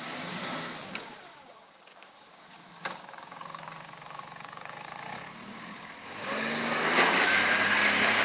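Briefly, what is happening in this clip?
Mercury 30 hp outboard motor starting with a short beep, running at low speed.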